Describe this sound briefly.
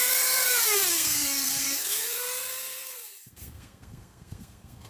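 A handheld rotary tool whines against a mahogany vase turning on a wood lathe.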